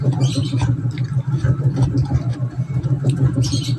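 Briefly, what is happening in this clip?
Close-miked chewing of crisp raw cucumber.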